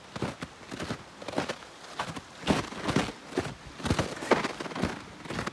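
Footsteps crunching in snow at a steady walking pace, about two steps a second.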